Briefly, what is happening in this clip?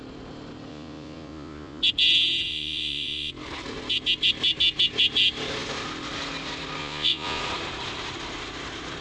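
Sport motorcycle engine running at road speed, its hum rising and falling slowly in pitch, with wind and road noise. Loud vehicle horn honks cut through several times.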